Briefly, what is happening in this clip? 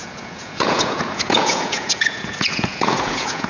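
Tennis point on an indoor hard court: a serve and a string of sharp racket strikes on the ball.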